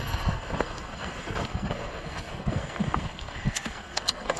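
Mountain bike rolling over stony dirt: a low rumble of tyres and wind on the microphone, with irregular sharp clicks and rattles from the bike, busier in the second half.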